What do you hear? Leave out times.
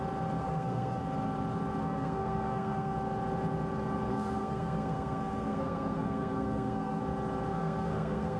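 Ferry MV Queen of Cumberland's engines and on-board machinery running steadily: a constant drone of several steady tones.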